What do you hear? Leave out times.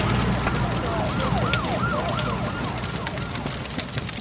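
A siren warbling quickly.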